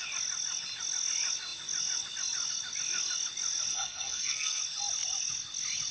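A chorus of chirping insects: a high chirp pulsing about twice a second over a steady high whine, with a faster train of softer clicks lower down.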